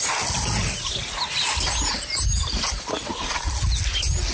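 African elephants moving right beside the vehicle: a few soft, low thuds and rumbles, quiet overall.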